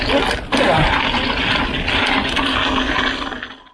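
Mountain bike riding down a dirt trail, heard through an action camera's microphone: a steady rush of wind and tyre noise with scattered rattles and clicks from the bike, louder just under a second in, then fading out near the end.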